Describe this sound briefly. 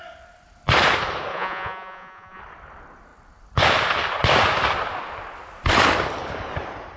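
Four shotgun shots.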